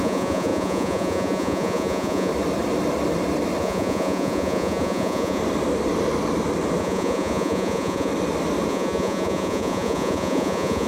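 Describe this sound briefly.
Kirby Sentria 2 upright vacuum cleaner running steadily with its nozzle on carpet, an even motor-and-fan noise that holds the same level throughout.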